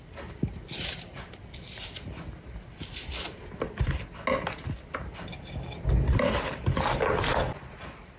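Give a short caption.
Kitchen knife slicing a raw potato held in the hand into thin strips: a series of short, crisp cuts at an uneven pace.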